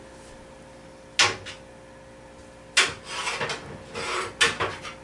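Metal baking pans knocking and scraping in a kitchen drawer as they are pried out with a spoon: a few sharp knocks with scraping between them.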